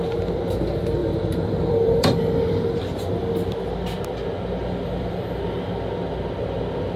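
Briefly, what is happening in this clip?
An M7 commuter railcar's toilet being used and flushed: sharp clicks and knocks from the lid and flush control.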